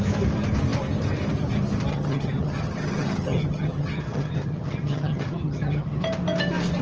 Modern Tram.
Tech Note : Olympus LS5 internal microphones.
Brussel-Hoofdstad - Bruxelles-Capitale, Région de Bruxelles-Capitale - Brussels Hoofdstedelijk Gewest, België / Belgique / Belgien, May 2022